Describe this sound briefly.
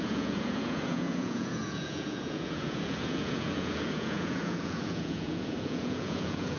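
Several tractor engines running as tractors move off and pass, a loud continuous din of overlapping engines whose pitches shift as they come and go.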